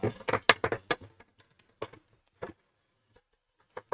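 A man's voice trailing off in the first second, then a few faint scattered taps and clicks of hands handling the model ship and its foam packaging, with near silence between them.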